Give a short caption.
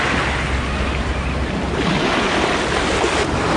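Surf breaking and washing up a shingle beach.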